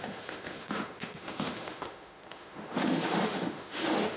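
Handling noise from a leather handbag just unzipped: a few light clicks from its hardware about a second in, then two short rustles near the end as something is drawn out of the bag's opening.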